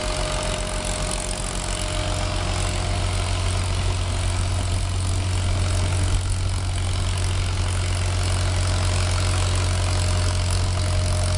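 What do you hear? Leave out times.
Machinery of a biomass gasifier power plant running: a steady, unchanging low drone.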